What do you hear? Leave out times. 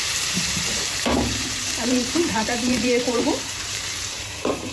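Potato and tomato pieces sizzling in hot oil in a non-stick kadai, stirred with a plastic slotted spatula that knocks against the pan.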